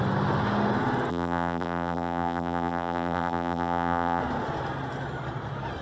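Car engine running steadily while driving, heard from inside the cabin; the hum eases off about two-thirds of the way through. A brief knock near the end.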